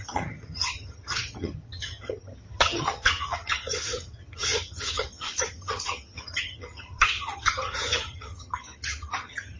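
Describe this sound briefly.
Close-up chewing and biting of boiled broccoli and rice eaten by hand: a quick, uneven run of wet mouth sounds, crunches and lip smacks.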